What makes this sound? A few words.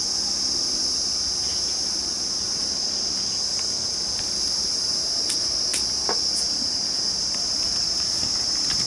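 insects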